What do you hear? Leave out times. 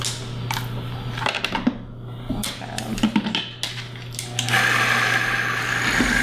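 A few knocks and scrapes of a spatula and a blender jar.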